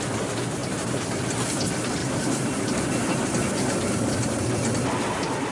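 Narrow-gauge steam train heard from the locomotive's footplate: a steady running rattle and clatter of the cab and the wheels on the track, with many small ticks.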